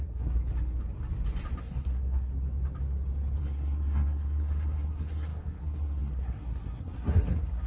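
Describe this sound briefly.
Parks Canada shuttle bus on the move, heard from inside.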